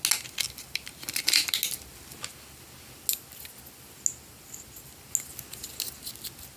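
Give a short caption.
Hands handling small plastic toy containers and tubes: scattered clicks and taps of lids and caps, with brief crinkling and scraping, separated by quiet gaps.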